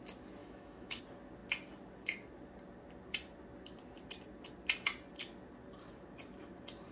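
Mouth smacks and clicks from chewing a gooey marshmallow s'more and licking the sticky marshmallow off the fingers. About a dozen short, sharp smacks at an uneven pace, the loudest in a quick cluster about four to five seconds in.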